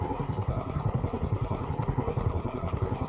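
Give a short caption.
Small boat engine running with a fast, even throb.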